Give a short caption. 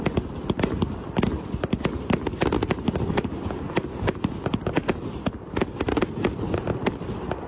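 A 249-shot 1.2-inch fireworks cake firing shot after shot in rapid, unbroken succession, a dense run of launch thumps and bursting reports.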